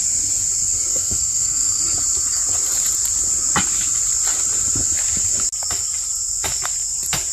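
Steady high-pitched insect chorus, with a few sharp knocks and scrapes in the second half.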